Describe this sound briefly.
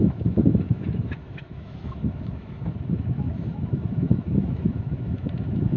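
Low, uneven rumble inside a slowly moving car.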